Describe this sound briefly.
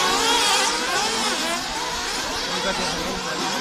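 Several 1/8-scale nitro off-road RC buggies' small two-stroke glow engines revving together, their high-pitched whines overlapping and constantly rising and falling in pitch as the cars accelerate and back off around the track.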